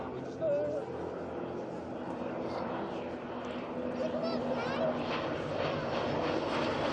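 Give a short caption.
A Gloster Gladiator biplane's Bristol Mercury nine-cylinder radial engine running in flight.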